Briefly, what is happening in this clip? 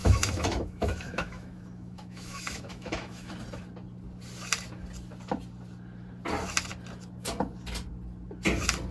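Steel edge of a lathe tool stroked across fine-grit wet sandpaper on a glass plate: a series of short scraping strokes at uneven intervals, honing the edge.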